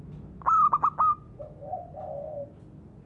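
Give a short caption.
Zebra dove (perkutut) cooing.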